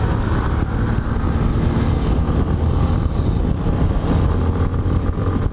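Yamaha XTZ 250 Ténéré's single-cylinder four-stroke engine running steadily as the motorcycle rides along.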